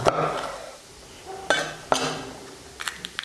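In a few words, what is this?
knife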